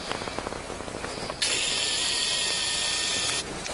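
A camcorder's zoom lens motor whirring as the lens zooms out: a steady high whine that starts suddenly about one and a half seconds in and stops about two seconds later, after a few faint handling clicks.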